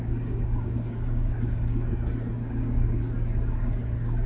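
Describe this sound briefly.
Steady low hum over continuous background noise, unchanging throughout.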